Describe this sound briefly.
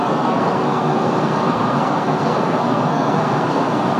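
Steady city traffic noise.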